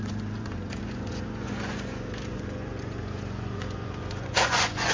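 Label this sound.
paper tearing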